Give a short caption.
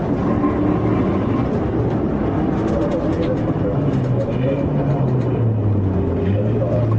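Police cruiser's engine and tyre noise heard from inside the car at highway speed.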